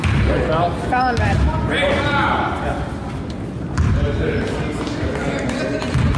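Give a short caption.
Basketball being dribbled on a hardwood gym floor amid players' and spectators' shouts and chatter, echoing in the hall.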